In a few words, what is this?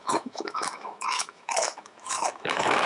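chewing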